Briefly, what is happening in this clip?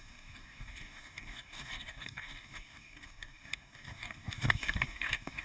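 Downhill mountain bike rattling and knocking as it rides fast over a rough dirt trail, with wind buffeting the microphone. There are heavy jolts from bumps and landings.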